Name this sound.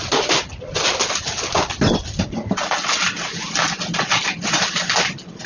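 plastic packaging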